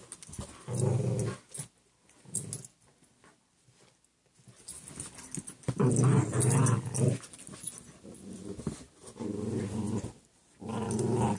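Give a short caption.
Dogs growling as they tug and wrestle over a stuffed toy.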